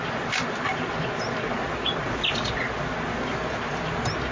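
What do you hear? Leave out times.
Common nightingale singing: short, varied phrases of rapid repeated notes, whistles and rising slurs, separated by pauses.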